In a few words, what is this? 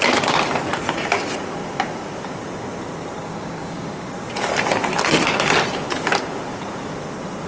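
spoon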